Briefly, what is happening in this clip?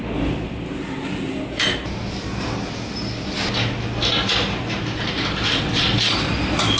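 Scattered clinks and taps of metal plumbing fittings being handled and test-fitted.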